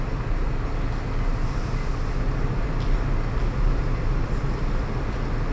Mitte, Berlin, Germany - schienenschleiffahrzeug
ein schienenschleiffahrzeug der berliner verkehrsgesellschaft faehrt vorbei.
a rails grinding vehicle of the berlin public transport company passing by.
automezzo del trasporto pubblico berlinese che trascina binari del tram.